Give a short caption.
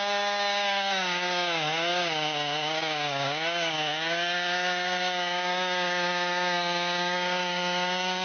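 Two-stroke chainsaw cutting into a large tree trunk.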